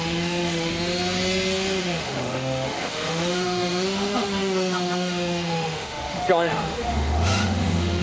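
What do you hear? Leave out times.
Engine of a lifted off-road vehicle rock crawling.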